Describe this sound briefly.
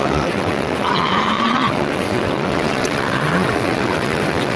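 Steady rush of a shallow, fast-flowing river running over rocks and rapids.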